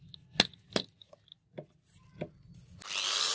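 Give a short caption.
A few light clicks and taps.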